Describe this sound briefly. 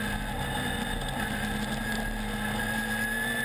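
Off-road race buggy's engine running steadily at speed, its pitch wavering slightly, heard from on the buggy as it drives over a dirt trail.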